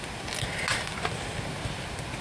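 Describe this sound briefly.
Small, sharp clicks of fingers handling foam adhesive dimensionals on a cardstock label, peeling off their backing and pressing them down.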